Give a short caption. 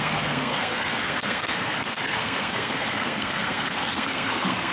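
Steady rush of a shallow rocky stream.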